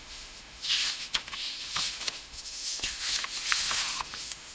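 Loose sheets of paper rustling and being turned over on a desk, in short crisp bursts with a few sharp crackles.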